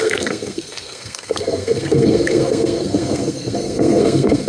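Hands sloshing and groping in shallow muddy paddy water, with small splashes; it grows louder about two seconds in and peaks with a sharper splash just after four seconds.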